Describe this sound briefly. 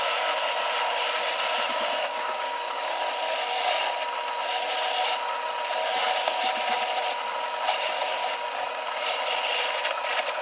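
Benchtop drill press running with a wire wheel brush in its chuck, scrubbing rust off a steel ball-peen hammer head pressed against it: a continuous scratchy rasp over a steady motor whine.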